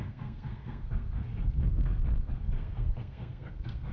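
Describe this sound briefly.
Nevada Northern Railway 2-8-0 steam locomotive No. 81 approaching under steam.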